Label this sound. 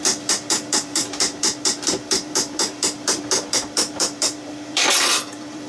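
jar lid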